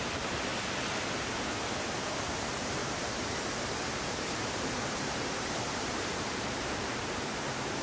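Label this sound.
waterfall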